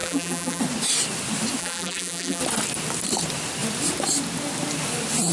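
A Patterdale terrier and a Parson Jack Russell terrier play-fighting, heard faintly: short breathy snuffles and huffs at irregular intervals, a little louder near the end.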